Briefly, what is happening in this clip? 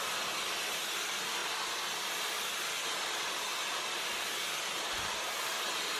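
Dyson Supersonic hair dryer with its wide-tooth comb attachment running steadily on a high, even airflow hiss while it is pulled through hair.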